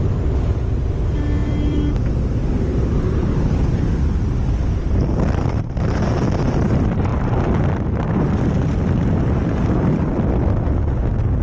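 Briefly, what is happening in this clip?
Jump plane's engine and propeller droning steadily, heard from inside the cabin.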